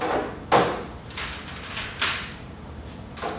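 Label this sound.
plastic cover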